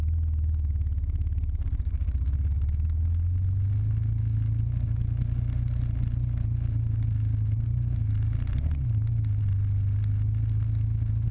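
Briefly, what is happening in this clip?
Dirt bike engine heard from on the moving bike.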